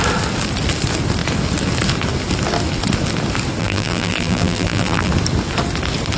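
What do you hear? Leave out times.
Wood campfire crackling.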